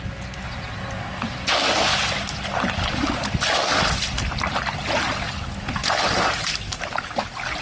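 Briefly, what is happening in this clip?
Plastic bucket bailing muddy water.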